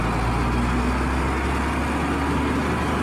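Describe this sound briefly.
Diesel engine of a HOWO three-axle dump truck running steadily under load as it drives the hydraulic hoist lifting the loaded tipper bed.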